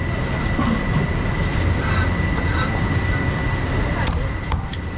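A cleaver chopping roasted duck on a thick round chopping block, with three or four sharp knocks in the second half. Under it run a steady low rumble and a constant high-pitched whine.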